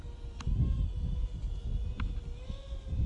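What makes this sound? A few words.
wind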